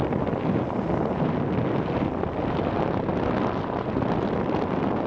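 Steady wind rush buffeting the microphone of a moving motorbike, mixed with the noise of the ride.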